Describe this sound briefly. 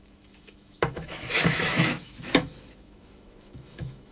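Small wooden stick scraping and tapping on a chestnut board as wood putty is pressed into holes and knots: short scrapes and light knocks.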